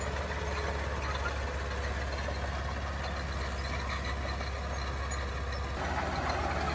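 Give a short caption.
Diesel engines of heavy earthmoving machinery running steadily.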